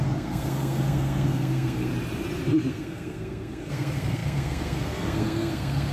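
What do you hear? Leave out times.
Steady low engine rumble, like a motor vehicle running nearby.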